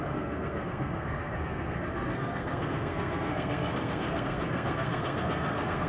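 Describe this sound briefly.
Reading & Northern 425, a 4-6-2 Pacific steam locomotive, running toward the listener with its passenger train: a steady rumble of the engine and rolling cars that grows gradually louder as it nears.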